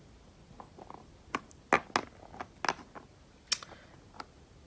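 Game pieces on a board-game map clicking and knocking as they are picked up and set down: about a dozen light, irregular taps.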